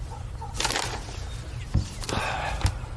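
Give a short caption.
Scattered soft clicks and knocks with faint rustling of clothing, as people shift about and someone walks off across the room, over a low steady room hum.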